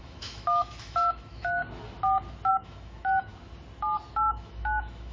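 DTMF keypad tones from a JIAYU G3 Android smartphone's dialer as the digits 1 to 9 are tapped in. Nine short two-note beeps come at uneven intervals of roughly half a second, the lower note stepping up after every third key.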